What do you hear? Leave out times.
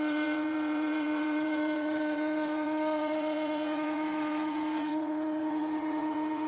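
Router spinning a bearing-guided flush-trim bit in a router table with a steady high whine, with brief rougher bursts as the curved wooden molding is fed into the cutter.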